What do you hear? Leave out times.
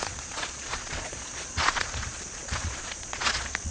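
Footsteps crunching and crackling through dry fallen leaves on a forest trail, in an uneven walking rhythm, over a steady high-pitched insect drone.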